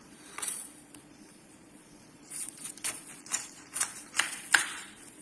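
Kitchen knife knocking on a wooden cutting board in a quick, uneven series of about eight strikes in the second half, as bitter melon (ampalaya) is cut.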